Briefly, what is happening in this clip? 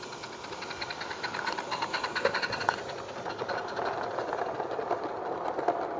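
Small live-steam garden-railway locomotive chuffing quickly as it runs toward the track and passes close by, with the clatter of its train rolling on the rails.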